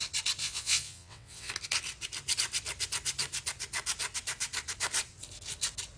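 Sandpaper rubbed by hand in quick back-and-forth strokes on the aluminium disc of a Sony ED Beta VCR head drum, with a short pause about a second in and a few last strokes near the end. The strokes are grinding off the aluminium oxide and old glue so that new glue will hold.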